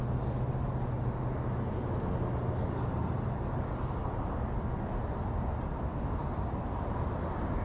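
Steady wind rumbling on the microphone outdoors, with a low hum underneath that fades about three seconds in.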